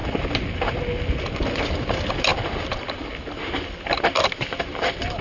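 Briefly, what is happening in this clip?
Mountain bike riding down a rough dirt trail: a steady low rumble of tyres on dirt.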